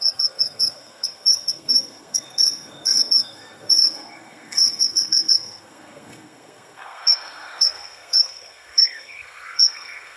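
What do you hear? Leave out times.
Kingfisher calling.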